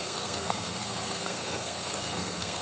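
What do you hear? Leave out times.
Donuts deep-frying in hot oil in a steel kadai: a steady, faint sizzle.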